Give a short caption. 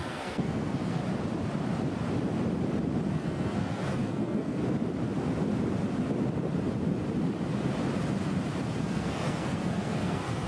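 Heavy storm surf at a tidal surge, waves surging and breaking against a stone seawall and steps, loud and continuous, with wind buffeting the microphone.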